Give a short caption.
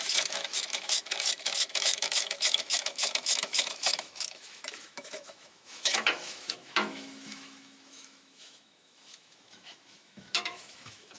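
Ratchet spanner with a 7/16 socket doing up a V-clamp.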